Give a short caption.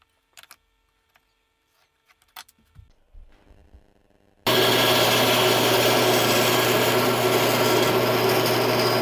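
Bandsaw running and cutting a slot into a wooden block.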